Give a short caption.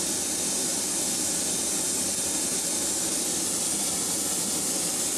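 Oxy-acetylene torch with a rosebud heating tip, its flame burning with a steady hiss while heating steel. The hiss grows slowly louder.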